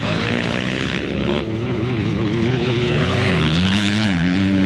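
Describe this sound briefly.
Motocross dirt bike engines running hard on a track, their pitch climbing and falling again and again with throttle and gear changes, more than one bike audible at once.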